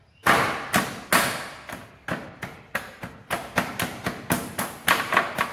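Dry clay being pounded in a metal tray with a small metal tool: a steady run of sharp strikes, about three a second.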